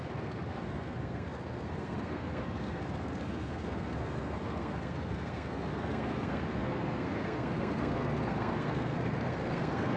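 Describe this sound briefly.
Boeing B-29 Superfortress bombers' four Wright R-3350 radial piston engines running as the bombers roll for takeoff.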